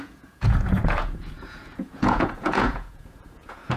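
Handling noise from a cardboard box and a plastic-cased ultrasound therapy machine being moved on a workbench, with several dull thunks as they are shifted and set down.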